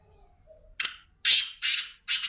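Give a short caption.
Caged black francolin calling.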